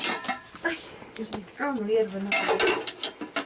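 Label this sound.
cooking pot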